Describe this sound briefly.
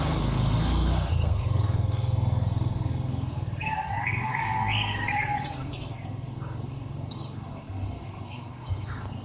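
Background ambience.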